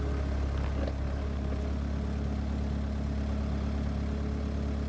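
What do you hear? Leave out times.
Takeuchi TL150 compact track loader's four-cylinder diesel engine running steadily while the loader arms are raised.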